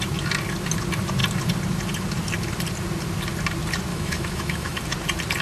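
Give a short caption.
Badgers eating, crunching their food in many irregular small crisp clicks over a faint steady hum.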